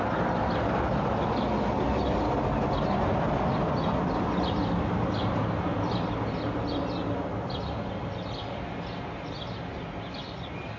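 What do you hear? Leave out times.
Outdoor ambience.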